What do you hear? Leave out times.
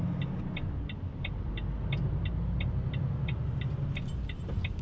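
Truck cab on the road: the lorry's engine and road noise rumble low and steadily, swelling and easing with the driving.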